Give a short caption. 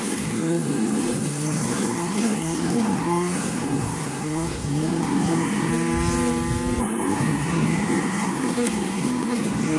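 Husqvarna 545RX two-stroke brushcutter running near full throttle while cutting grass.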